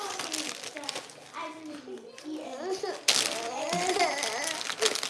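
Plastic cracker wrapper crinkling as it is handled and opened, with sharper rustles about halfway through and near the end. A small child's voice vocalizes over it in short high-pitched bits.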